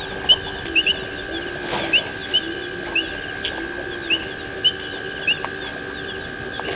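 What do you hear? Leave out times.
Night chorus of frogs and insects.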